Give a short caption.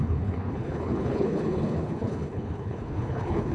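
Tram running with a loud rumble and a falling whine as it slows.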